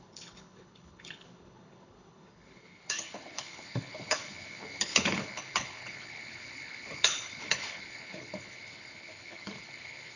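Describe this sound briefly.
Metal spoon clinking and scraping against a glass bowl and a metal pot as cooked fava beans are spooned in and stirred, in a string of separate clinks.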